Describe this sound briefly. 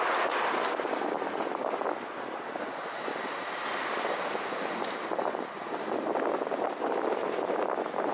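Road and wind noise from a car driving along a city street: a steady rushing noise that swells somewhat later on, with a few brief clicks.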